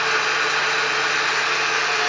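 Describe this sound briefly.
Angle grinder with a grinding wheel running steadily against steel plate, grinding down a plasma-gouged groove to clean metal.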